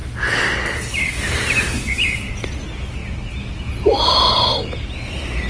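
Outdoor background noise with a steady low rumble and a few faint, short bird chirps about a second or two in. About three and a half seconds in there is a brief, louder rising-and-falling sound.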